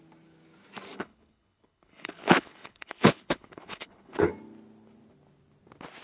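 The last acoustic guitar chord dies away. Then come a couple of clicks and a run of sharp knocks and rustles of handling, as the recording device is picked up and moved. After the last knock the guitar strings briefly ring.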